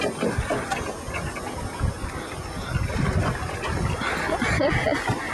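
Wind rumbling irregularly on the microphone over open water, with a brief vocal sound about four and a half seconds in.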